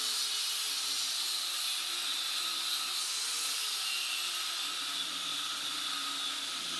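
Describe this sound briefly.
Corded rotary tool with a cutoff wheel grinding through a transformer's steel core, a steady high whine that dips and recovers in pitch as the wheel bites into the metal.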